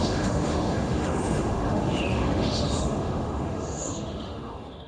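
Outdoor ambience of birds chirping over a low rumble. A run of quick repeated chirps comes in the first two seconds, then scattered higher calls, and everything fades out near the end.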